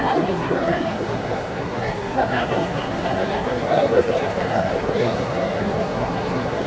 Metro, Mexico City, Federal District, Mexico - vagonero del metro